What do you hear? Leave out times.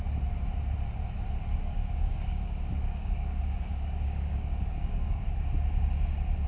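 Steady low rumble with a constant mid-pitched hum above it from a large container ship passing close by.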